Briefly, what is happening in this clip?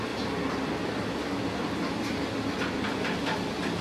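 Steady mechanical rumble of commercial kitchen machinery.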